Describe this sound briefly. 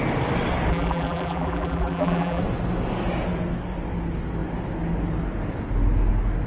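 Road traffic on a city street.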